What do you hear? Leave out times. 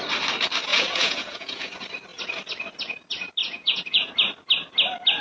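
A bird calling.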